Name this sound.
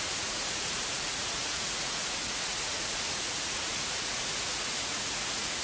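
static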